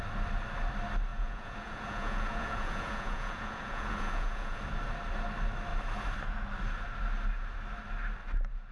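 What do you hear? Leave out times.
Wheels of a racing Bobby-Car rolling fast downhill on asphalt: a steady rumble with a faint whine, growing louder as speed builds.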